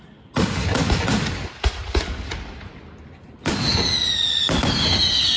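Aerial fireworks shells bursting overhead: a run of sharp bangs begins about half a second in, then after a short lull a loud bang is followed by a high whistle that slowly falls in pitch, with more bangs near the end.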